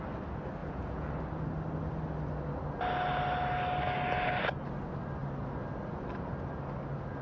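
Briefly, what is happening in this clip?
Distant diesel locomotives of an approaching freight train running with a steady low rumble.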